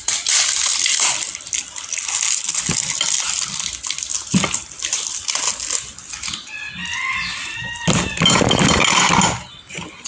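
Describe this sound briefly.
A spoon clinks against the plate a few times.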